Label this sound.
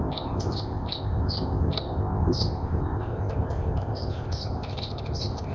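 bird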